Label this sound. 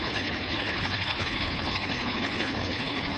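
train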